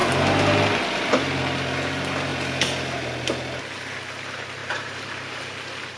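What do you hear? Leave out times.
Kei mini truck's small engine running as the truck pulls away off-road.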